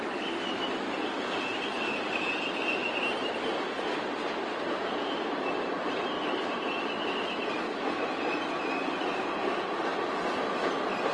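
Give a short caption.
Freight train's tank cars and hoppers rolling past, a steady rumble of steel wheels on rail with thin, high-pitched wheel squeal that comes and goes.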